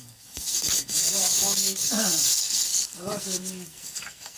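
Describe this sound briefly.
A man speaking.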